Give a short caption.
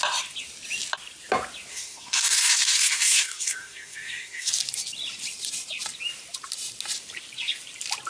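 Small birds chirping in the background throughout, over scattered clicks of kitchen utensils.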